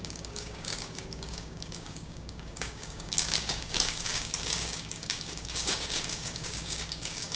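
Small clear plastic bag crinkling as hands unwrap a small accessory from it: faint, irregular crackles that grow louder and busier from about three seconds in.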